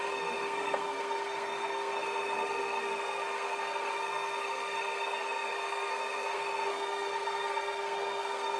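Brother HS300 wire EDM machine running steadily while its wire electrode is touched off against the edges of the blank to find the zero point: an even hiss with several steady hum tones. A high tone among them stops about two-thirds of the way through.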